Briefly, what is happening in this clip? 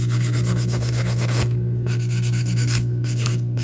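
Hand nail file rasping across fingernails in quick, irregular back-and-forth strokes, with a couple of short pauses.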